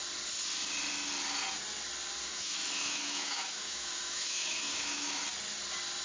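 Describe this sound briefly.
Grizzly 2x42 belt grinder grinding a high-carbon steel drift, the steel pressed onto the running belt.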